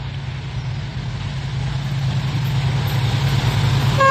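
ZCU-20 diesel-electric locomotive approaching, its engine rumble steadily growing louder. Near the end it sounds a loud, steady horn blast.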